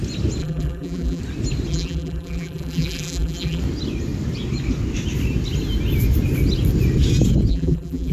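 Low rolling thunder rumbling and swelling to its loudest peak about seven seconds in, while small birds chirp.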